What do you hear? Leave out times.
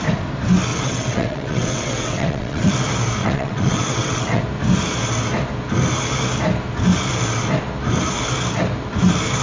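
Ricoh direct-to-garment printer printing on a T-shirt.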